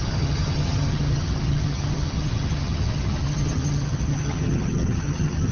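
Dump truck engine running while its hydraulic hoist strains to lift the bed under a heavy load of scrap wood. There is a thin high whine, and the sound grows louder and rougher about four and a half seconds in. The hoist is struggling to lift, which the owner puts down, probably, to low hydraulic fluid.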